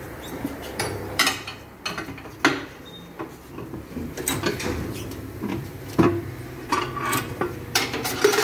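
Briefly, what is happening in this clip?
Mondolfo Ferro tyre changer in use as a tyre is worked over the rim: repeated sharp metal clanks and knocks with short rubber squeaks, over a low steady hum.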